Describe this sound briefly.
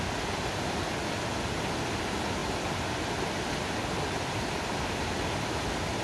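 Small creek cascading in white water over rocks: a steady, unbroken rush of water.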